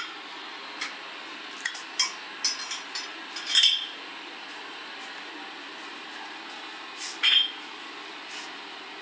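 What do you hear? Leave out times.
Scattered metal clinks and taps of tools and metal fittings knocking against a steel tyre-spreader stand holding a bus tyre.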